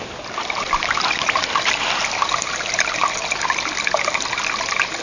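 A small trickle of water running through a hole in the rock into a shallow pool, a steady patter that comes up about a second in. It is all that is left of the waterfall in the dry season.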